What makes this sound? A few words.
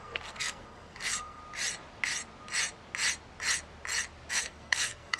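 file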